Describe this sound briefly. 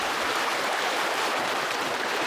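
A dense crowd of pangas catfish feeding at the water's surface on floating feed pellets, making a continuous crackle of many small splashes and slurps.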